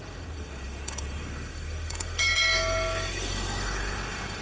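A MAN NL323F city bus's diesel engine pulling away from a stop, its low rumble building and loudest a little past halfway. A brief ringing tone sounds about halfway through.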